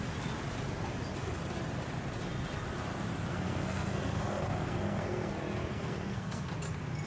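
Street traffic: a steady hum of engines, one passing louder around the middle, with a few sharp clicks near the end.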